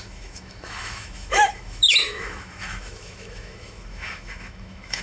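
Guinea pig giving two short high squeaks, about a second and a half and two seconds in, the second falling in pitch. Faint rustling of wood-shavings bedding lies under them.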